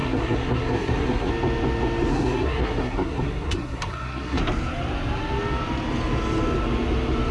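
Cat D5N XL bulldozer's diesel engine running under load while pushing dirt, heard from the cab, with its tracks clattering. About halfway through the engine note dips, a few sharp clicks come, and the note then climbs back up.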